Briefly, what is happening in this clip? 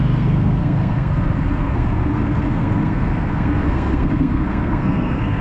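Steady, loud wind rush on the microphone of a camera riding on a road bike at race speed.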